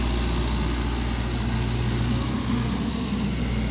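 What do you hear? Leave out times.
SANY SY55C mini excavator's diesel engine running steadily as the machine works and tracks across muddy ground, with a few sharp metallic clicks now and then.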